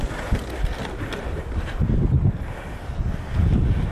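Wind buffeting a shoulder-clipped microphone while inline skating, over the rolling of the skate wheels on rough pavement, with two stronger low gusts about halfway through and near the end.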